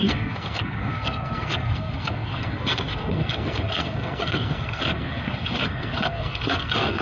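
Flat metal hand blades scraping and slicing through turf sod: short, irregular cutting strokes, several a second, getting busier after about three seconds, over a low steady rumble.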